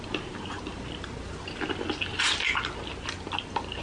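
Close-miked eating sounds: quiet chewing and wet mouth clicks, a little louder for a moment about two and a half seconds in.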